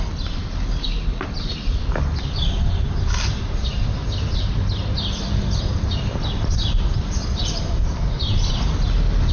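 Small birds chirping repeatedly in the background over a low rumble, with a short burst of hissing noise about three seconds in.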